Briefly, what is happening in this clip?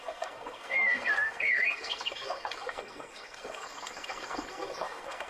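Songbird chirping in three short bursts of quick, warbling notes over a steady outdoor background.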